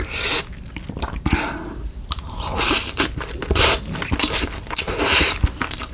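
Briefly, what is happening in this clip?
Close-miked eating sounds: a wooden spoon scraping and mixing rice inside a snow crab shell, with dense wet clicks.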